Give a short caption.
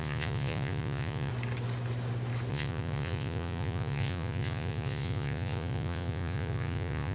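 O gauge model train running on tubular three-rail track.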